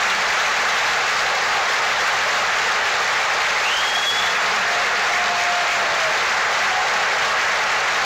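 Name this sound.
crowd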